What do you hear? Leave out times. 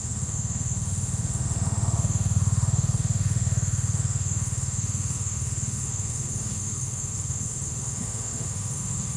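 Outdoor ambience.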